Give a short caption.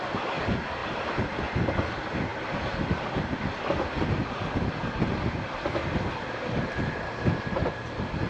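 Bernese Oberland Railway narrow-gauge train running along the track: a steady wheel-and-rail rumble broken by irregular clacks and knocks from the wheels, with a faint high whine now and then.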